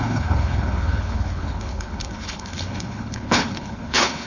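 A low vehicle-like rumble fades over the first couple of seconds, then two sharp metal clicks come about a second apart, the second louder, as the iron hook and ring of a hand steelyard scale are handled.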